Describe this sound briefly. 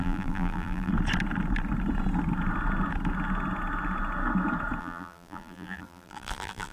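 Riding noise from a camera carried along a rough dirt trail behind a mountain biker: a steady rush of wind on the microphone and rattling over the ground.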